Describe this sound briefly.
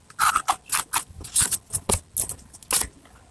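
Plastic spreader scraping and dabbing thick white wall putty onto a rough rendered wall: a run of short, irregular scraping strokes.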